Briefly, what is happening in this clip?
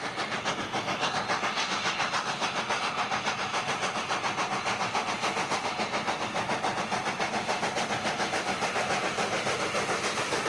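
A standing steam locomotive blowing off a loud, steady hiss of steam. After an abrupt change, a steam locomotive hauls a passenger train towards the listener, its steady exhaust beat growing louder as it nears.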